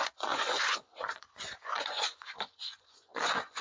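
Spyderco Yojimbo 2 folding knife slicing through thin phone-book paper: a run of short, uneven cutting strokes and paper rustles.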